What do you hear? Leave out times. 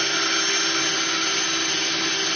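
A few handling clicks and knocks.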